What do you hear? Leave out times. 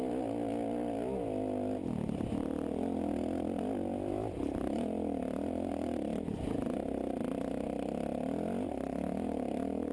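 KTM 250 SX two-stroke single-cylinder motocross engine running hard under load, its pitch rising and falling as the throttle opens and closes.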